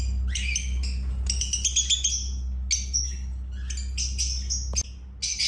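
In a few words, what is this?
lovebird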